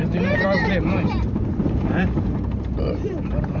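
4x4 off-road vehicle's engine running steadily under way, a low drone heard from inside the cab.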